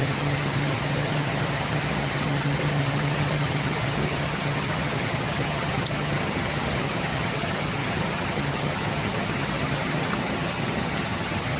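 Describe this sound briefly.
Heavy rain falling steadily on wet asphalt pavement, drops splashing on the soaked surface.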